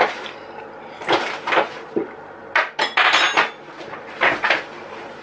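Kitchen dishes and cutlery clattering and clinking: a string of separate sharp knocks and chinks, some ringing briefly like metal or glass struck together.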